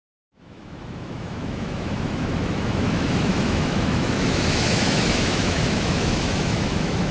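A steady rushing noise, even across all pitches, that fades in from dead silence about half a second in and then holds steady.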